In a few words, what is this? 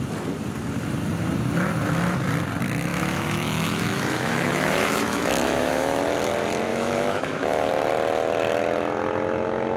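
motorcycle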